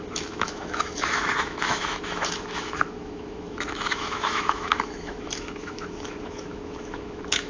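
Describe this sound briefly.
Close-up mouth sounds of someone eating a McDonald's Big Mac: chewing and biting, with scattered sharp clicks and crunches and a few denser stretches of chewing, over a faint steady hum.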